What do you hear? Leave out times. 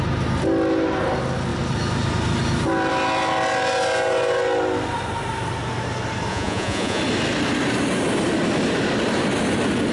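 A freight locomotive's chime horn sounds several blasts with short breaks as the train approaches.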